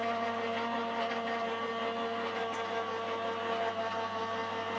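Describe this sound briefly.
Crafter's Companion Gemini electric die-cutting machine running, its motor drawing a metal cutting-plate sandwich through the rollers with a steady whirring hum.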